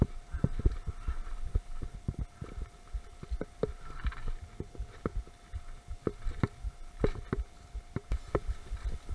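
Mountain bike clattering down a rocky trail: irregular knocks and rattles as the tyres and bike hit stones, over a steady low rumble. It gets a little louder near the end.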